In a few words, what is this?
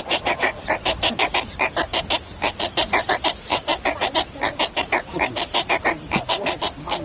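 bird chicks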